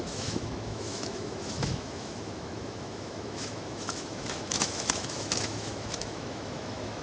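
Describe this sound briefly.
A zander being played and landed on a spinning rod.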